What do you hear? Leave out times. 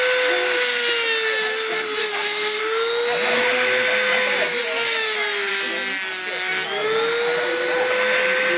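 Dremel rotary tool with a cut-off disc grinding through the rock base of a coral.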